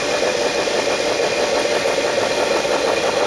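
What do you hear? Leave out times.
Large-scale model Union Pacific steam locomotive running on garden-railway track: a fast, even chuffing from its sound system along with the running of its wheels on the rails. It grows steadily louder as the train comes closer.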